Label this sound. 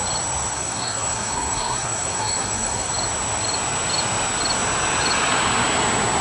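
cricket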